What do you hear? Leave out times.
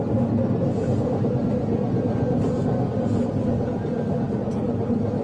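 Kumamoto City Tram 8800-series streetcar running, heard from inside the car: a steady hum and rumble.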